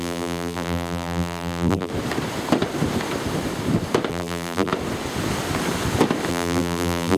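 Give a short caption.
A fireworks display: a dense, irregular run of bangs and crackles from aerial shells bursting.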